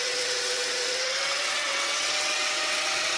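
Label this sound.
angle grinder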